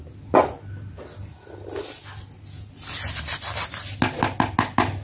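Polystyrene foam pieces being handled and rubbed: a single click about half a second in, a dry scraping rub from about three seconds in, then a quick run of sharp clicks.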